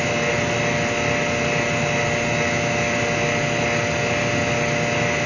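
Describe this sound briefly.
Steady hum and whine of a small electric motor.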